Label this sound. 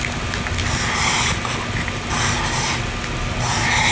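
pen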